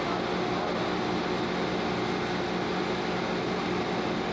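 TIG welding arc burning steadily on heavy-wall carbon steel pipe: an even hiss with a low hum underneath.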